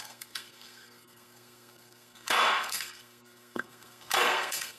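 Hand-held brad pusher driving 7/8-inch number 18 brads through a screen-door stop: two sharp snaps about two seconds apart, each followed by a lighter click as the tool is lifted.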